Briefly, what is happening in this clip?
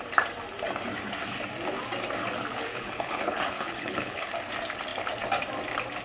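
Cubed potatoes sizzling as they fry in oil in a steel kadai, with a metal spatula clinking and scraping against the pan as they are stirred.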